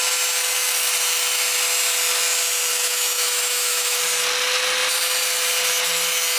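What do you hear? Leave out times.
Angle grinder with an abrasive disc held against the rough cut edge of sheet-metal body panel, smoothing it. The motor gives a steady whine over a continuous grinding hiss, with no breaks.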